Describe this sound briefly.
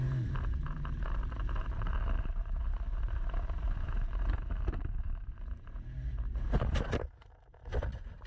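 Dodge Durango engine running hard at wide-open throttle, heard from inside the cabin, as the driverless SUV bounces over rough ground.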